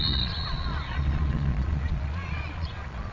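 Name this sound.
whistle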